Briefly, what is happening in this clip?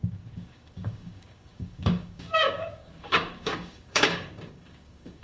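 Knocks and clanks of a metal wood stove's door and parts being handled while the fire is lit.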